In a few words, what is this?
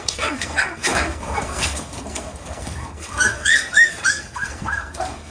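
puppy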